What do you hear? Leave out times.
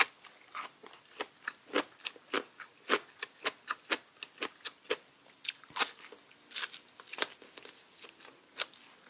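Mukbang eating sounds: a person biting and chewing spicy papaya salad, a quick run of crisp crunches and wet chewing.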